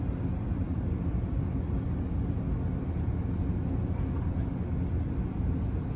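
Izu Kyuko 2100 series 'Resort 21' electric train standing at the platform, its onboard equipment giving a steady low hum and rumble. Near the end a sudden, sharp hiss of air starts up.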